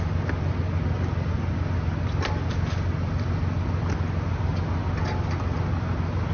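Light clicks and one sharp click about two seconds in from the motorcycle's hard trunk being unlocked and handled, over a steady low hum.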